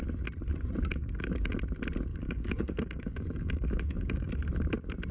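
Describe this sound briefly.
Ride noise from a camera carried along a rough dirt forest track: a steady low rumble of wind buffeting the microphone, with constant rattling and knocking as the mount jolts over the bumpy ground.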